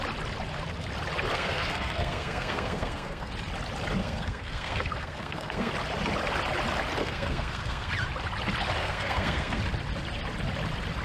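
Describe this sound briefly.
Water splashing and rushing along the hulls of a small sailing catamaran moving through the lake, a steady wash.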